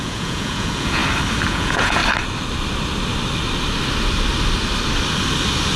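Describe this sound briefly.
Surf breaking and washing over the beach.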